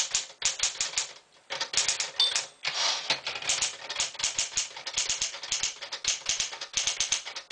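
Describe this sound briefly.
Smith-Corona Sterling manual portable typewriter being typed on fast.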